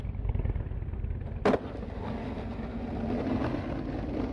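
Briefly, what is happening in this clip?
Skateboard wheels rolling on concrete, with several sharp clacks of the board.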